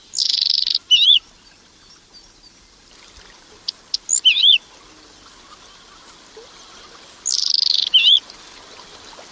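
A songbird singing short phrases three times, each a buzzy note or a few clicks followed by quick wavering whistled notes, with pauses between.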